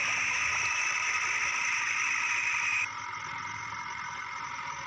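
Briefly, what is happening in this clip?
A steady engine-like running drone with several fixed tones over a low rumble, as for a tractor at idle.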